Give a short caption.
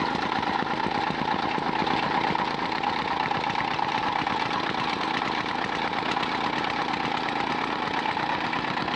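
Small Shark petrol engine of a hand-guided ground tamper running steadily, its ram pounding rapidly into rubble and soil.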